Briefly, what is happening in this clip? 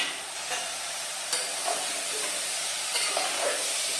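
Bottle gourd and soaked chana dal sizzling in masala in an aluminium pressure cooker on a gas flame, stirred and scraped with a metal spoon.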